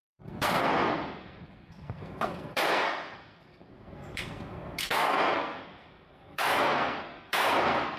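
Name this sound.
pistol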